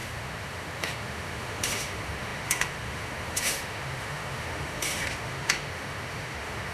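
A metal ladle stirs a wet stew of diced chicken gizzards and liver in a stainless steel pot, clinking and scraping against the pot's side and bottom about once a second, over a steady low rumble.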